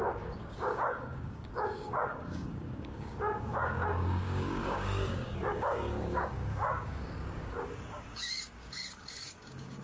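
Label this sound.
dog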